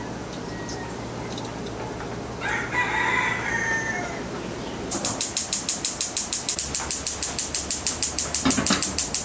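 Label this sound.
rooster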